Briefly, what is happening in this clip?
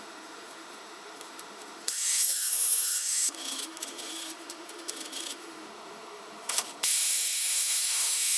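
Angle grinder with a thin cut-off wheel cutting through a stack of thin metal strips.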